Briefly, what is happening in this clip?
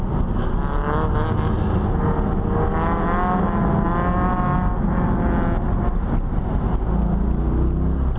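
A C5 Corvette's V8 engine heard from inside the cabin while it is driven hard on a race track. The revs climb several times under acceleration and drop back in between, over a steady rumble of road and wind noise.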